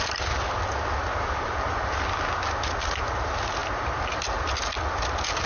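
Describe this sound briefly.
Scattered sharp taps and clicks, some in small clusters, of small birds pecking and hopping on a wooden seed feeder, over a steady low background rumble.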